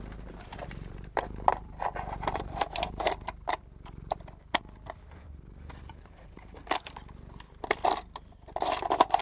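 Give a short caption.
Close-miked handling of vintage handheld film cameras: many sharp clicks, taps and light rattles of their plastic and metal parts.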